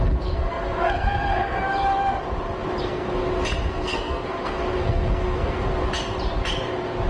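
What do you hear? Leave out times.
A small motor scooter's engine running with a steady hum over low rumbling road noise.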